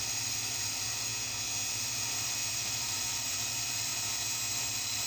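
Miniature grinding wheel on a Sherline-based cam grinder spinning at speed while a diamond dresser is traversed across it to true the wheel: a steady high hiss and whine over a low hum.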